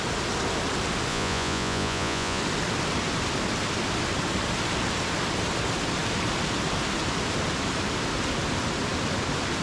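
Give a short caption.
Water pouring over a concrete river weir: a steady rushing hiss of falling white water.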